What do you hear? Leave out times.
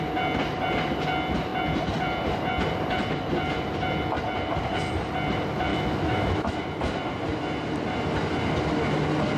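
E26 Cassiopeia sleeper coaches rolling slowly past at a level crossing, pushed from the rear by their EF510 electric locomotive.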